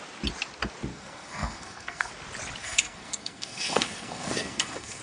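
Sailing yacht under way: water washing along the hull, with irregular clicks and knocks scattered through it.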